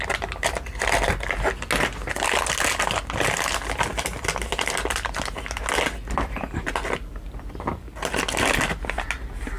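Thin plastic spare-parts packet crinkling as it is torn open by hand and black rubber coupling pieces are pulled out, in irregular bursts with a short lull about seven and a half seconds in.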